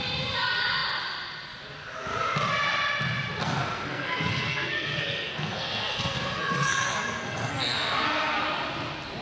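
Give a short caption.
Several voices chattering in a large, echoing gym hall, with repeated thuds of balls bouncing on the floor.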